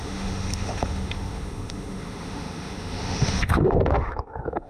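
Sea water sloshing and wind buffeting a waterproof camera's microphone at the waterline. A loud splash comes about three and a half seconds in as the camera goes under, and the sound turns muffled and underwater after it.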